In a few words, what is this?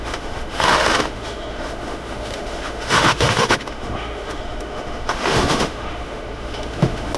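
scraper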